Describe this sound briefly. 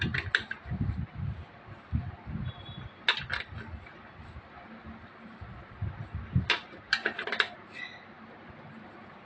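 Metal ring spanner clinking against the saddle clamp bolt on a bicycle seat post as the clamp is tightened: scattered clicks and knocks in short clusters.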